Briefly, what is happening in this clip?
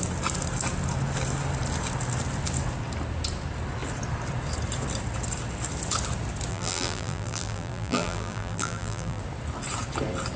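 Close-up chewing of grilled milkfish and rice eaten by hand, with many short mouth clicks scattered throughout.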